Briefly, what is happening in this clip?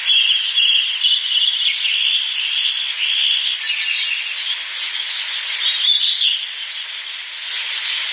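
Continuous high-pitched rasping, hissing begging chorus with chirps mixed in, typical of European green woodpecker nestlings calling inside the nest hole while an adult comes to the entrance. It dips briefly a few times.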